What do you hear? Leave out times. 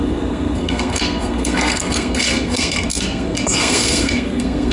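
Irregular small clicks and taps of hardware being handled while the battery base is fitted to the e-bike frame.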